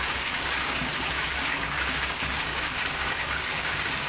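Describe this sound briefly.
Heavy rain pouring steadily onto shallow water and tiles, a dense, even hiss of splashing drops.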